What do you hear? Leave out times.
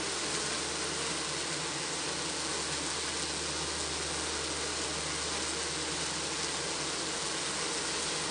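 Honeybees buzzing in a steady, unbroken hum, with a constant hiss under it.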